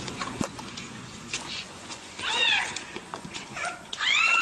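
A small animal crying out in distress under a deer's attack: two long, high-pitched wailing cries, one about two and a half seconds in and a louder one near the end.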